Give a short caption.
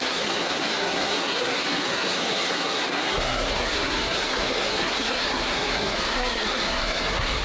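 Shallow river flowing over gravel, a steady rush of water.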